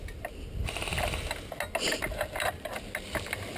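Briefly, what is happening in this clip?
Footsteps crunching through dry leaf litter and twigs, with rattling and clicking from the carried gun and gear.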